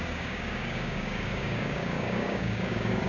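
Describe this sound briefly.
Vehicle engine heard from inside the cab while creeping along in slow traffic, its pitch rising and falling several times as it pulls away and eases off, over steady tyre and road noise.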